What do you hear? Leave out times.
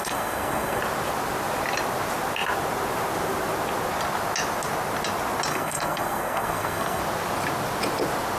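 Light metal clicks and taps of a brass hand air pump's rods, wooden handle and fittings being handled and fitted together, over a steady low hum.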